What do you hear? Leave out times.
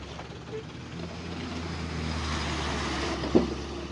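Trucks driving slowly past on a gravel road.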